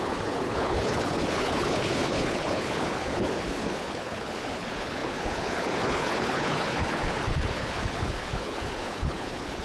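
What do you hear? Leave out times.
Sea surf breaking and washing over shoreline rocks in slow surges, with wind buffeting the microphone.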